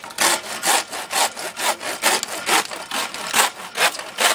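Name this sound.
hand saw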